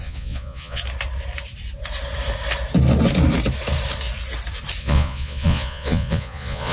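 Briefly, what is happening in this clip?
Lined notebook paper rustling and crinkling as a narrow strip is folded and wrapped around a paper latch, with small crackles throughout.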